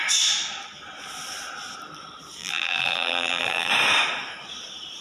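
An actor's heavy, forced breathing as he performs a monster: a short sharp breath about a quarter second in, then a long noisy breath lasting about two seconds, starting a little before the middle.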